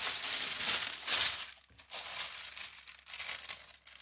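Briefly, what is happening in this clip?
Baking parchment and plastic cling film crinkling and rustling as they are handled around a baked sponge sheet, in several long bursts with short gaps.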